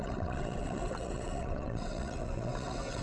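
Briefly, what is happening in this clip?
Scuba diver breathing underwater through a regulator: a steady, low gurgling rumble of exhaled bubbles.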